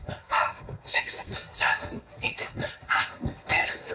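A man huffing short breaths and grunts in rhythm while doing jumping jacks on a carpeted floor, about two a second, with faint thumps from his landings.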